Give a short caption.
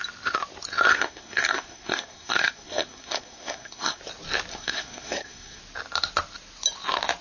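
Close-miked chewing and crunching of a dry lump of white clay: a steady run of small crisp crackles, with louder crunching bites several times.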